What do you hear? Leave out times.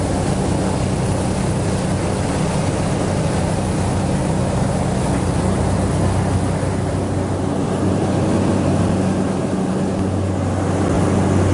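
Cessna 208B Grand Caravan cabin in cruise: the single PT6A turboprop engine and propeller make a steady drone, with a strong low hum and a faint high whine.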